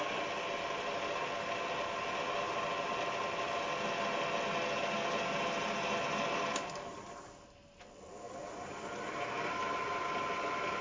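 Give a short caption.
Metal lathe driven by a variable-frequency drive, single-point threading with the half nut left engaged.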